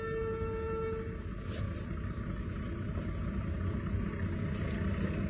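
A train horn held on one steady chord, cutting off about one and a half seconds in. Under it is the low rumble of trains on the line, growing louder towards the end as another train approaches on the next track.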